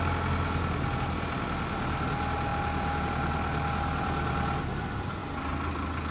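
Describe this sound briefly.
Sonalika tractor's diesel engine running while driving, with a thin steady whistle over the engine note, the turbo whistle.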